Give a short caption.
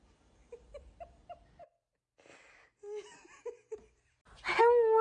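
A person giggling in short bursts.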